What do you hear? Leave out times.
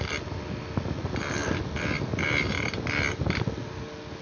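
Electric motor running a spinning disc on a bare spindle, a steady hum and rumble, with short rasping bursts again and again as a carved wooden figure is pressed against the disc to grind and shape it.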